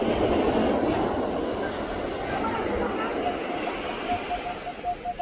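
Sand rushing as it is dug and sifted through a metal beach scoop, a grainy noise that starts suddenly and tails off. Over the last two seconds a metal detector gives a run of short beeps at one steady pitch, about four a second, as it is swept over the target again.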